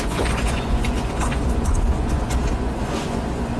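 Plastic packaging crinkling, with scattered light clicks and crackles, as a small metal CVD axle shaft is handled out of its bag and card backing.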